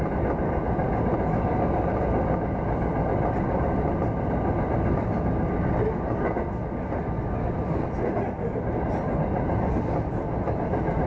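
Osaka Municipal Subway train running steadily along the track, heard from inside the front car: a constant rumble of wheels on rail with a faint steady whine above it.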